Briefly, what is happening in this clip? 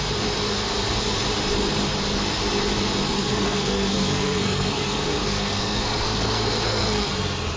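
Electric polishing machine running steadily as a Lee Enfield bolt part is buffed on it.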